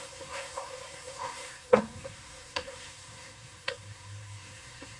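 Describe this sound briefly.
A spatula stirring and scraping through onions and ginger–green chilli–coconut paste frying in oil in a nonstick pot, with a faint sizzle and a few sharp knocks of the spatula against the pot.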